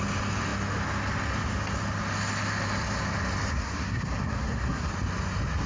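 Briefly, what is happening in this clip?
Large tractor's diesel engine running steadily under load as it tows a boat on its trailer up a gravel beach.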